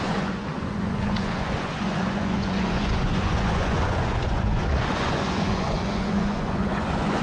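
Small surf waves washing up and draining back on a sandy beach, with wind buffeting the microphone in a low, unsteady rumble.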